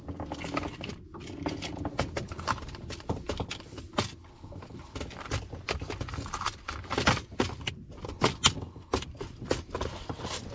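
Irregular plastic clicks and knocks as a plastic tackle box is snapped shut and shifted about on the plastic hull of a small boat, over a low steady rumble.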